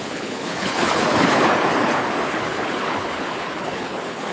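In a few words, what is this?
ocean waves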